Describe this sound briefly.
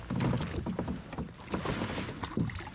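Water splashing and sloshing around a plastic kayak as a hooked bass is reeled in alongside, with uneven knocks and surges, a few sharp clicks, and wind buffeting the microphone.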